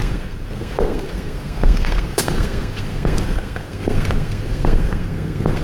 France, Barrage Vaubane, Strasbourg, Frankreich - A walk through Barrage Vauban
Walking through Barrage Vauban, a covered bridge. Some people passing by. Recorded with an Olympus LS 12 Recorder using the built-in microphones. Recorder hand held, facing slightly downwards.